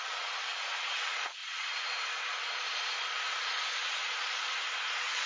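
Jet engines of a JAL-group Boeing 737-800 at takeoff power on the takeoff roll, played back at four times speed, so the roar comes out as a steady high rushing hiss with thin whine tones. The sound drops briefly about one and a half seconds in.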